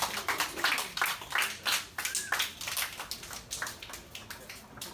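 A group of people clapping and cheering: scattered sharp claps, two or three a second, with a few shouts mixed in, dying down near the end.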